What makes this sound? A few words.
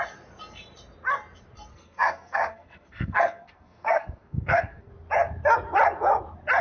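dog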